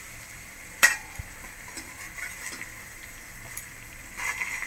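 Metal spoon stirring fried fish and onions in a steel kadai, scraping the pan over a faint sizzle of hot oil. One sharp clink of metal on the pan about half a second in, and a brief stretch of scraping with another knock near the end.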